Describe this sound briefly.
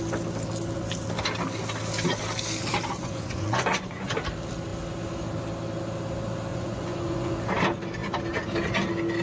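JCB 3DX backhoe loader's four-cylinder diesel engine running steadily under the hydraulic load of the backhoe arm, with scattered clunks and rattles of stone as the bucket works a heap of broken rubble.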